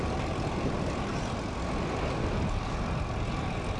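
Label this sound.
wind noise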